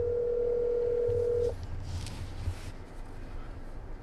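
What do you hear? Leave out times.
Telephone ringback tone on an outgoing call.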